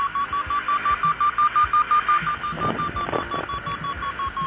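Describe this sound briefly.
Paragliding variometer beeping in a fast, even train of short tones.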